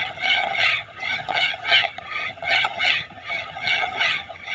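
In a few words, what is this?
fishing reel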